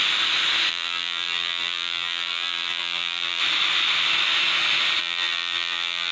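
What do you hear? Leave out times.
Electric angle grinder with a sandpaper wheel running steadily against the metal soleplate of a clothes iron, sanding off the burnt-on black residue: a continuous grinding hiss over a steady motor whine.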